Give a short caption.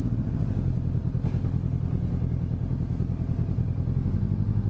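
Honda CB500X parallel-twin engine running at low city speed.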